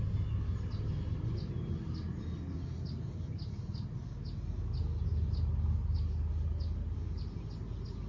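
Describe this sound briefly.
Outdoor field ambience.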